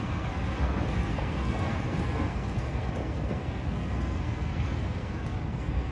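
Salt-spreader truck's engine running as it drives through the intersection: a steady low rumble.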